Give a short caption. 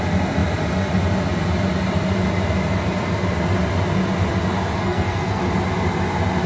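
Okamoto surface grinder running steadily with a low drone, as the chuck is swept under a dial test indicator.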